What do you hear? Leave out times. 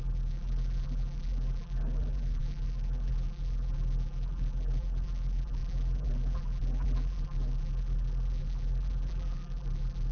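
Steady low electrical mains hum, even throughout, with a few faint small ticks.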